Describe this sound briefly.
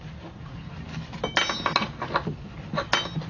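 Metal harness mounting hardware clinking as the anchor plate and strap fittings are handled and set on the car's floor.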